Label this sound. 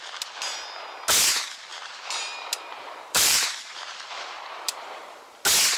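rifle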